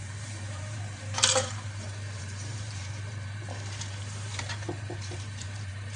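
Wooden spatula stirring raw mutton, sliced onions and water in a pot, with one sharp knock against the pot about a second in and a few lighter taps later, over a steady low hum.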